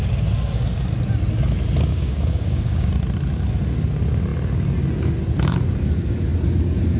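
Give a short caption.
Harley-Davidson motorcycles riding past one after another, their engines a steady low rumble that swells as each bike goes by, with some revving. Voices of a crowd are underneath.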